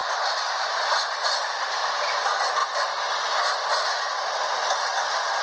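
Märklin H0 model freight train's wagons rolling past on the track: a steady rattling hum of small wheels on rails, with light irregular clicks.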